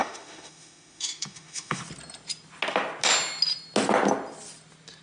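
Steel parts clinking and tapping as a freshly turned taper is handled and a bent-tail lathe dog is taken off its end and set down. It is a handful of separate sharp clinks, the loudest two about three and four seconds in, each with a brief metallic ring.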